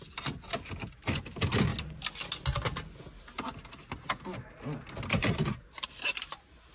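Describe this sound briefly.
Plastic clicks and rattles from round dashboard air vents of a Mercedes CLA being pried out of the dash and handled, in quick irregular clusters.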